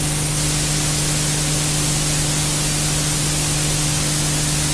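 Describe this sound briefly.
Steady hiss with a low electrical hum and no other sound: the noise floor of a film transfer without a recorded soundtrack.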